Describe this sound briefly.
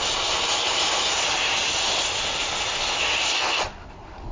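A Central Machinery 20 lb pressurized abrasive blaster's nozzle spraying baking soda with compressed air.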